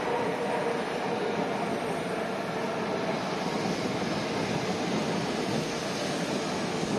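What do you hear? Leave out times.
An E5 series Shinkansen coupled to an E6 series pulling slowly into the platform: continuous running and motor noise whose pitches slowly fall as the train decelerates.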